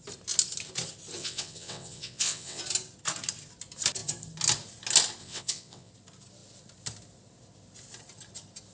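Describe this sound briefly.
Irregular clicks, taps and light rattles of a motherboard, CPU cooler and cable connectors being handled and fitted inside a steel desktop PC case.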